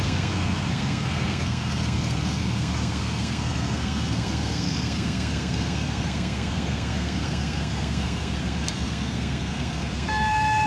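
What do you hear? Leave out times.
Light aircraft's piston engine and propeller droning steadily, heard inside the cabin during the landing.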